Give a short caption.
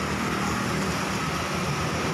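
Heavy traffic passing on a wet highway: buses, trucks and cars going by with tyres hissing on the wet road surface and engines running, the noise swelling as each vehicle passes.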